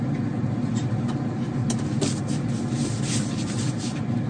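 Soft rustling of fabric quilt blocks being handled and placed on a design wall, with a sharp click about a third of half a second in and a few lighter ticks, over a steady low room hum.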